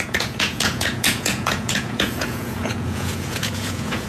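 A quick run of light, sharp clicks or taps, about ten in just over two seconds, then they stop.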